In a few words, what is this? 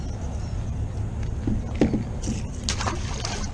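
fish splash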